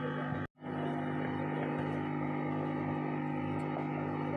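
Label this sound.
hum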